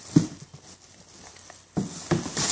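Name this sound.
plastic bag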